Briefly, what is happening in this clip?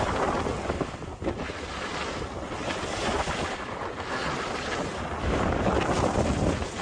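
Wind rushing over the microphone of a camera moving fast down a groomed ski slope, mixed with the hiss and scrape of edges carving the snow, swelling and easing with each turn.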